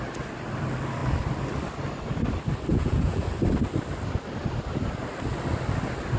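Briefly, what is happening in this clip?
Wind buffeting a phone's microphone in uneven low rumbling gusts, over a faint steady background hum.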